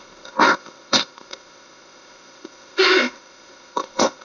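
Plastic bottle of white glue squeezed upside down over a ceramic bowl: short sputtering squelches as air and glue spurt from the nozzle, the loudest about half a second in, and a brief pitched squeak about three seconds in.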